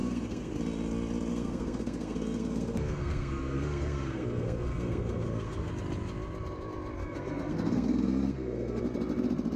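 TM 250EN two-stroke enduro bike's engine being ridden, its pitch rising and falling with the throttle. There is a louder burst of throttle about three-quarters through that cuts off sharply.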